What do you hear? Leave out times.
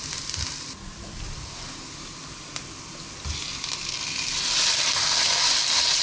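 Diced vegetables sizzling in oil in a nonstick frying pan, stirred with a spatula that scrapes and knocks against the pan.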